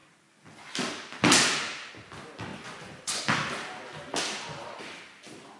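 Longsword blades clashing in a sparring exchange: about six sharp strikes, the loudest about one and a half seconds in, each ringing away slowly in a large, echoing sports hall.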